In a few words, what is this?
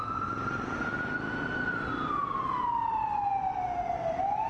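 siren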